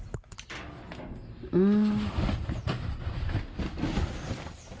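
Cardboard boxes and plastic trash bags rustling and scraping as they are pulled around inside a metal dumpster, with a few sharp clicks about half a second in. About two seconds in comes the loudest sound, a short wordless vocal sound from the man, held for under half a second.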